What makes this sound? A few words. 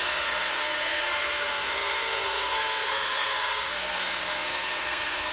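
belt sharpener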